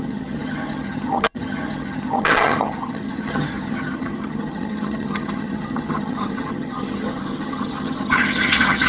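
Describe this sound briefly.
Water running steadily through the plumbing, with a few sharp metal clicks and clanks at an old angle valve.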